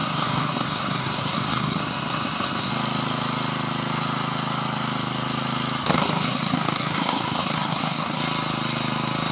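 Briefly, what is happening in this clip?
VARI two-wheel walking tractor engine running steadily under load, pulling a tine cultivator through loose garden soil.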